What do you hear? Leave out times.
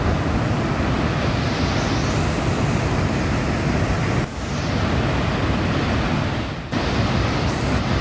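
Fast white-water rapids rushing over rock.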